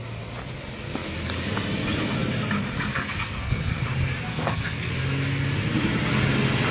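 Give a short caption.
Scania P360 fire engine's diesel engine driving the truck off-road, its low engine note shifting up and down in steps.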